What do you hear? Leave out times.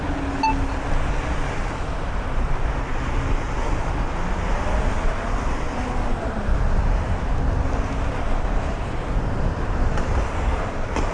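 Wind rushing over the microphone, with road noise from an electric mountain bike being ridden along.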